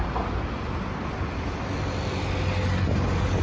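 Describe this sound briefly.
Low, steady rumble of road traffic with wind on the microphone.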